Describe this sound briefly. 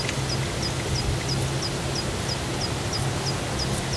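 Outdoor lakeside ambience.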